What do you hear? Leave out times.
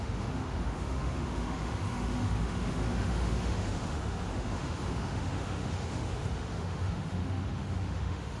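Steady city road traffic: cars and motorbikes driving past on the street beside the sidewalk, a continuous rush of engine and tyre noise.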